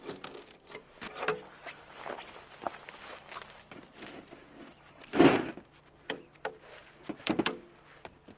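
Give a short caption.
Scattered knocks, clunks and clicks from a metal bucket of roofing tar being handled, its lid pressed on, and a ladder being climbed.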